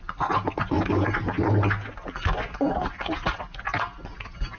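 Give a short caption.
A bully-breed dog chewing and smacking on soft fruit: wet mouth clicks and lip smacks.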